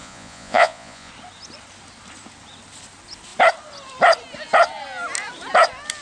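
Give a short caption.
A dog barking in about eleven short, sharp barks, some in quick pairs.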